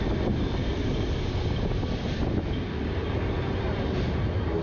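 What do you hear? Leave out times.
Lisbon's vintage yellow Tram 28, heard from on board as it runs along its narrow-gauge street track: a steady, loud rumble of wheels on rails and running gear, with a few faint clicks.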